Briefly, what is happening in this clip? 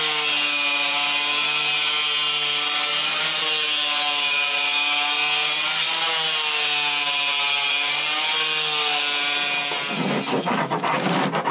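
Compact circular saw, blade set shallow, cutting through a plastic barrel: a steady motor whine whose pitch drifts slowly up and down as the load changes.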